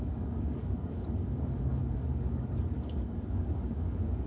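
Steady low rumble of an idling car, heard inside the cabin, with a few faint clicks.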